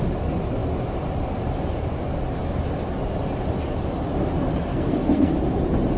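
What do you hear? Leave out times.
A Moskva-2020 metro train pulling away from a station and running through the tunnel, heard inside the car: a steady rumble of wheels and running gear with scattered clicks over the rail joints.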